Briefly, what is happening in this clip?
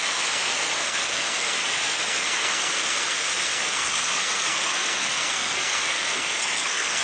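Heavy rain with water pouring off a roof gutter.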